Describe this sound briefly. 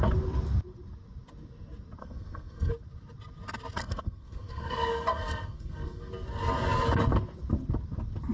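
Intermittent handling and work noise: scraping, rustling and a few sharp knocks.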